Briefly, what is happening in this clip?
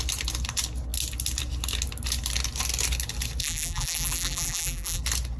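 Foil Pokémon booster-pack wrapper crinkling and the cards inside rustling as the pack is handled and the cards are drawn out: a dense run of small crackles and clicks.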